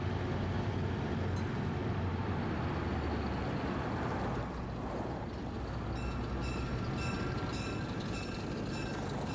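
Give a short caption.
Diesel engines of a GP10 and GP16 locomotive pair rumbling as the train pulls out.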